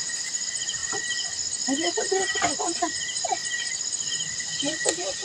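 Insects, crickets, chirping in a steady high pulsing chorus, with faint voices talking now and then.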